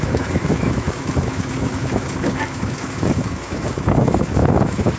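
Wind buffeting the microphone on the deck of a fishing boat at sea, with irregular knocks and rustling.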